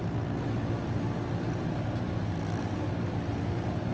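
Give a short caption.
Antique farm tractor engine running steadily under load, pulling a weight-transfer sled.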